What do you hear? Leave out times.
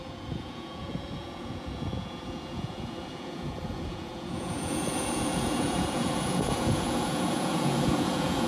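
Aero Commander 690's Garrett TPE331 turboprop engines running as the plane taxis past, with a whine that rises slowly in pitch.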